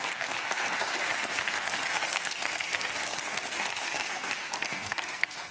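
Audience applauding, a dense crowd clapping that dies away near the end.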